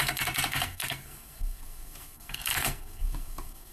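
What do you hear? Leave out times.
Typing on a computer keyboard.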